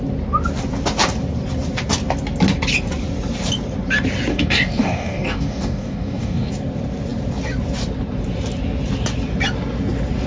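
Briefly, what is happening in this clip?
A rubber squeegee blade and a cloth working on window glass: short scattered squeaks as the blade drags across the pane, with soft rubbing and light clicks.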